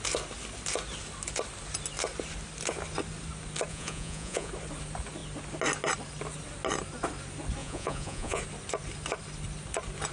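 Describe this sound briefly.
Cleaver chopping red chilies on a wooden chopping block.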